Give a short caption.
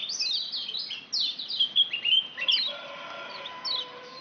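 Lombok yellow white-eyes (kecial kuning) chirping rapidly.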